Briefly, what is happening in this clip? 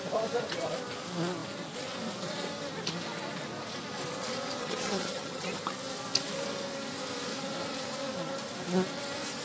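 Honey bees of a wild colony buzzing at their nest entrance: a faint, steady hum of many wings, wavering in pitch, with louder buzzes now and then.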